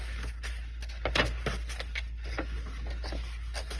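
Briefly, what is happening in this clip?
Paper pages of a book being turned over one after another: soft rustling with several light paper flicks.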